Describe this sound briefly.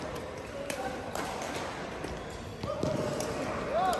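Badminton rally in a large echoing sports hall.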